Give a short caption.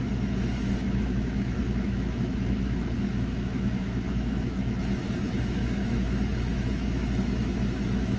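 Small electric motor of a rotating display turntable humming steadily and low.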